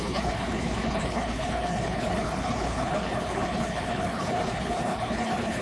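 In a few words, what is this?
machine motor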